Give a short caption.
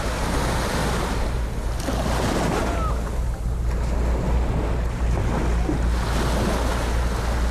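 Sea waves breaking and washing up on the beach.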